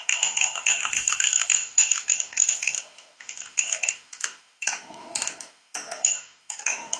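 A teaspoon clinking quickly against the sides of a small cup while stirring a cornflour-and-water slurry. There is a fast, steady run of clinks for about three seconds, then shorter bursts with pauses between them.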